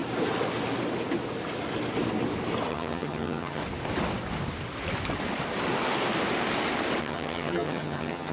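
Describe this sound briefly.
Wind buffeting the microphone and water rushing along the hull of a Gulfstar 40 sailboat sailing fast in gusty wind.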